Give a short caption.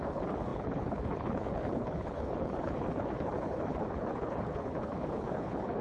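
Wind blowing across the microphone together with surf breaking on the rocks below, making a steady, loud rushing noise.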